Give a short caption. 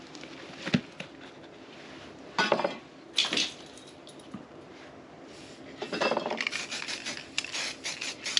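Handling noises of hard objects on a work table.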